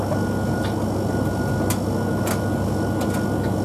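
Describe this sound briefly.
A tumble dryer running mid-cycle, its drum turning a load of clothes with a steady hum and whir and scattered light clicks.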